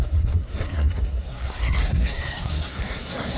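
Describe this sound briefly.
Wind buffeting the microphone in uneven, rumbling gusts.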